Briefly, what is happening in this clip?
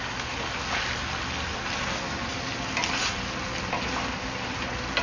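Spicy chicken and vegetables cooking in a cast-iron skillet, a steady sizzling hiss over a low steady hum, with a few light scrapes as a spatula stirs the pan.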